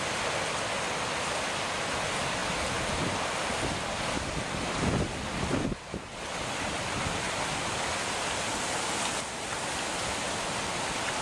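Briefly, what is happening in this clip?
Swollen river in flood rushing steadily past.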